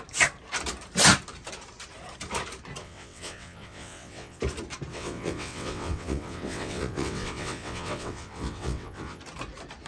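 Knocking, scraping and rubbing on a phone's microphone as a capuchin monkey clambers over the phone, with two loud bumps near the start and many small clicks after.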